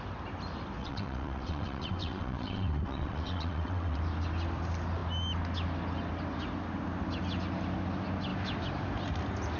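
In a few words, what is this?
hawk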